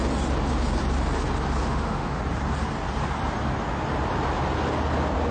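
Steady outdoor background rumble, low and even, with no distinct events.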